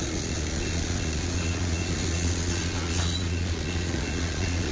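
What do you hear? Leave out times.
A Union Pacific diesel locomotive's air horn sounds a short blast.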